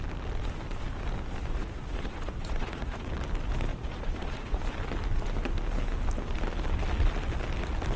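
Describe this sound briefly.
Steady rain falling on wet paving and road: a dense patter of drops over a low, uneven rumble.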